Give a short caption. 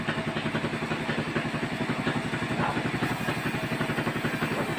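Sawmill band saw running and ripping a log lengthwise: a steady, crisp rasp of the blade cutting through the wood over the hum of the machine.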